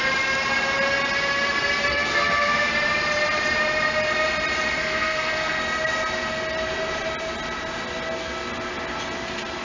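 Siemens Vectron electric locomotive accelerating a passenger train away, its traction equipment giving a whine of several tones that rise slowly in pitch, over the rumble of the train on the rails. The sound fades steadily as the train pulls away.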